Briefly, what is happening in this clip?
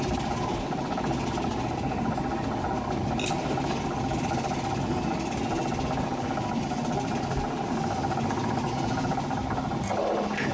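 Small electric tumbler-turner motor running with a steady hum as it spins the cup.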